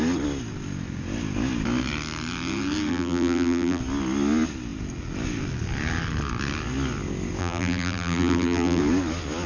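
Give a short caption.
Motocross dirt bike engine heard close up from the rider's helmet camera, revving up and falling back again and again as the rider accelerates, shifts and brakes around the track.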